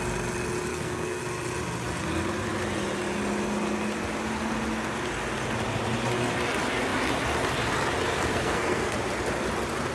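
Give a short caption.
Lionel O gauge model train running on three-rail track.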